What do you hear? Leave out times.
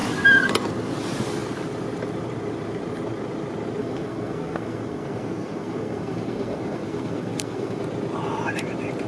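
Car engine idling with a steady low hum.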